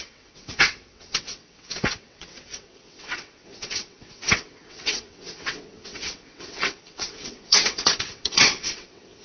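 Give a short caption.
Footsteps along a hard corridor floor mixed with the handling noise of a handheld phone: irregular soft taps and clicks.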